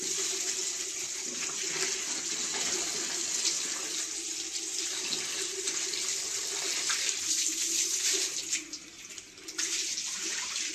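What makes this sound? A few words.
water tap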